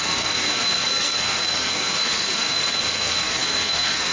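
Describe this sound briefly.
Steady faint hiss with a constant high-pitched whine running through it, unchanging throughout, with no engine sound or voices audible.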